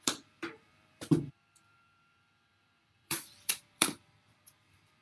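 Sharp knocks and cracks from backyard cricket gear, ball and bat. Two come in quick succession, then the loudest about a second in; a second cluster of three follows a little past three seconds in, with a fainter knock later.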